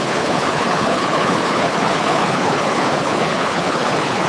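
Steady rush of water sheeting up the sloped surface of an indoor surf simulator, a constant, even roar of flowing water.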